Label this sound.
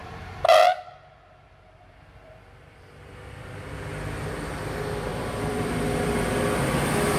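train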